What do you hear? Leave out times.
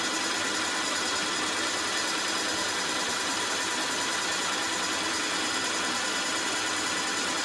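Graco airless paint sprayer running steadily, its electric pump whirring with a steady high whine while the gun sprays a continuous jet of liquid with a hiss.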